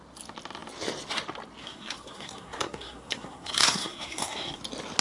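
Someone eating close to the microphone: irregular crunching and chewing of food, with louder crunches about three and a half seconds in and again near the end.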